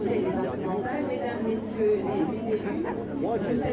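Voices only: people in a crowd chatter over one another, and near the end a woman speaking into a microphone resumes.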